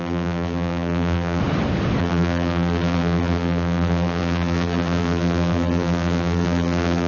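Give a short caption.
Wind blowing over the microphone with choppy river water, a steady rushing noise.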